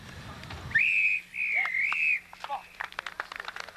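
Referee's whistle on a rugby pitch: two high blasts about a second in, a short one and then a longer one that dips in pitch midway, stopping play.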